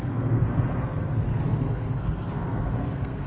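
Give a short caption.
Twin-engine jet airliner flying overhead at altitude: a steady low jet rumble.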